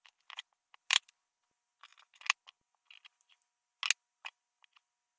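Hands handling a vinyl device skin, its backing sheet and the device on a wooden table: a scatter of short clicks and rustles, loudest about a second in, again midway and about four seconds in.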